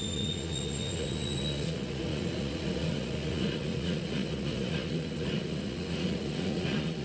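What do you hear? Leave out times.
Homemade turbojet engine with a centrifugal compressor running on gas fuel during a start attempt: a loud, steady rush of air and combustion under a high turbine whine.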